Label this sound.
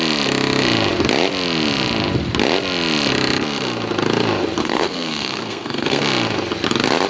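motorcycle engine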